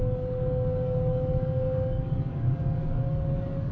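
Wheel loader running, heard from its cab: a low engine rumble under a steady high whine that drifts slightly in pitch.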